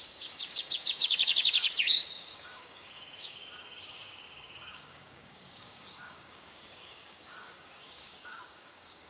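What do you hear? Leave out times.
Several birds chirping and singing, with short repeated whistled notes and trills.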